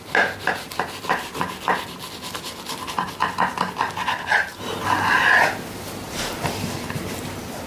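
Knife cutting through a toasted tortilla omelette on a wooden board: a run of sharp crackling clicks, about three a second, for roughly five seconds. Then a short scraping crackle, after which it goes quiet.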